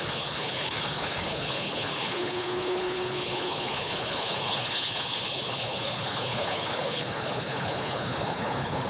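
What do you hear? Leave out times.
Twin-engine jet airliner's engines running as it taxis and turns onto the runway: a steady jet roar.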